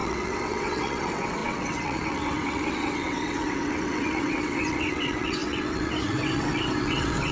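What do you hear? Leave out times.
Homemade 1/10-scale RC truck driving over rough concrete, its drive sound rising and falling in pitch as it speeds up and slows.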